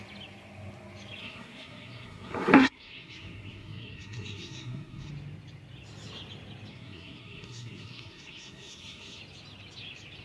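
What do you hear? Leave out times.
A silicone spatula stirs and scrapes a cooked chicken and vegetable mixture around a nonstick frying pan, over a steady low hum.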